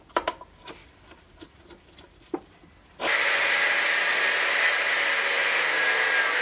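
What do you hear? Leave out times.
A few light clicks and taps from a marker and a steel block being handled.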